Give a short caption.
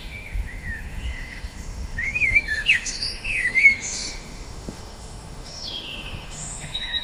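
Several songbirds singing and calling at once, a busy chorus of short chirps, trills and whistles, over a faint low background rumble.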